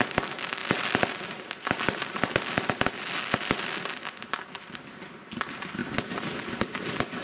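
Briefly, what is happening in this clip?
Aerial fireworks bursting in quick succession.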